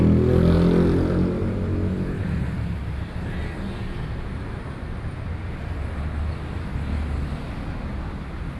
Traffic Noise, Sony PCM D50 + Soundman OKM II